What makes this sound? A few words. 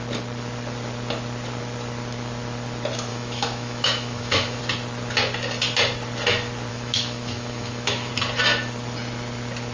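screwdriver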